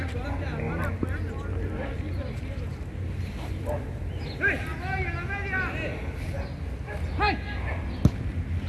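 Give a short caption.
Distant shouts of footballers across the pitch, with a few sharp thuds of the ball being kicked, over a steady low rumble.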